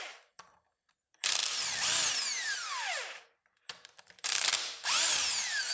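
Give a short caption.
Cordless impact driver with a hex bit socket backing out the bolts that hold a post driver's lower body to its main body, run in three bursts with a couple of short blips before the last. Each burst ends in a falling whine as the motor spins down.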